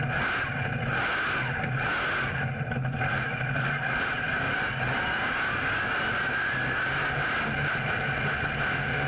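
Monster truck's engine running loud and steady under power as the truck drives, heard up close from a camera mounted on its chassis, with a slow rise in pitch around the middle.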